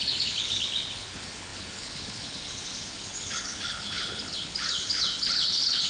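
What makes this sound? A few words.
bird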